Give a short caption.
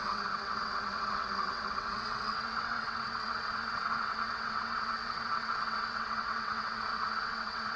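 Small quadcopter's brushless motors and propellers whining steadily as heard from its onboard camera.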